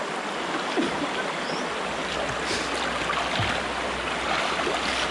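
Water sloshing and swirling around the legs of people wading through a muddy stream, with a few light splashes over the steady wash of flowing water.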